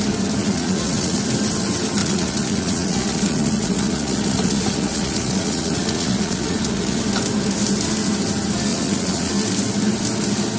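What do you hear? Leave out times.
Cherry tomatoes sizzling steadily in hot olive oil in a small frying pan while a spatula stirs them, their skins cooking until they char.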